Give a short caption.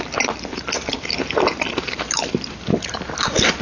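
Mouth sounds of a man biting and chewing cheese pizza.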